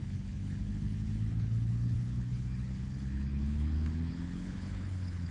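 A vehicle engine running at low speed, a low hum whose pitch slowly rises and then eases back down.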